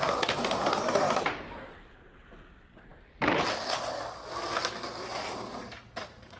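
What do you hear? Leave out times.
Skateboard wheels rolling over concrete, broken by several sharp clacks as the board is popped and lands.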